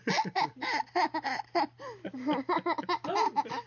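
A toddler girl laughing hard, in quick repeated bursts of giggles.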